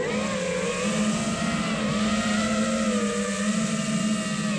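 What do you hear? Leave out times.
Motors and propellers of a 5-inch FPV freestyle quadcopter (iFlight Nazgul Evoque F5) whining in flight.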